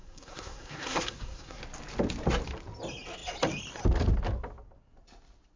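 Old wooden house door being opened and shut, with scraping and several heavy wooden knocks and thuds, the loudest a little past the middle.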